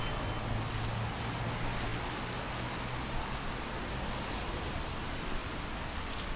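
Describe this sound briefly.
City street traffic: cars passing on a wet road, heard as a steady rushing noise that swells and fades.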